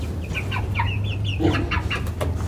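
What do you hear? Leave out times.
Seven-week-old chickens, Cornish cross meat birds and egg layers, peeping and chirping over and over in short rising-and-falling calls.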